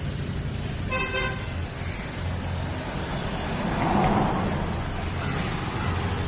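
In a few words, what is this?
traffic noise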